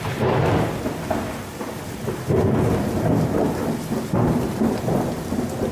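Rain falling with several peals of thunder, the three loudest about a half, two and a half and four and a half seconds in, each dying away slowly.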